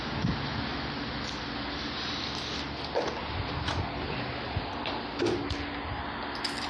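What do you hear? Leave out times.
Steady ventilation hum with phone handling noise.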